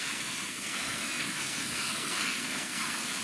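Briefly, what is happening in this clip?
Waterfall cascading down stepped rock ledges, a steady rushing of falling water.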